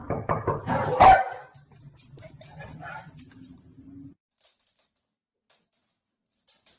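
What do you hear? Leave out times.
A dog barking.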